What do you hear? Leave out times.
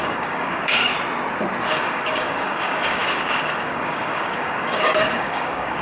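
Spatula knocking against a nonstick frying pan while turning a grilled cheese sandwich.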